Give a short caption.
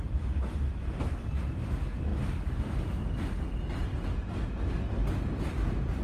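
A New York City Subway G train running through the station without stopping, its wheels clacking rapidly over the rail joints under a heavy rumble.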